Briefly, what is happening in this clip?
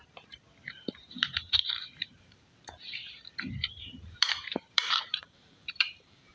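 A metal spoon clicking and scraping against a bowl as chicken pieces are stirred through a thick yogurt-and-spice marinade, in irregular bursts.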